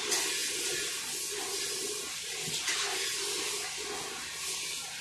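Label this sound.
air hiss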